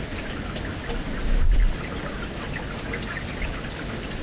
Selva, Puschlav, piove piove
auch im Süden regnet es Bindfäden, Selva auf der Terrasse